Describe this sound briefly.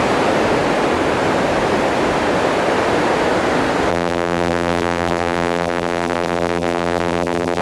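Small wind-driven waves washing in at the edge of a sandy beach: a steady, even rush of surf with no single loud crash standing out.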